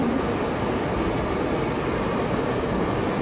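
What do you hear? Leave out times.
Steady background noise of a large hall.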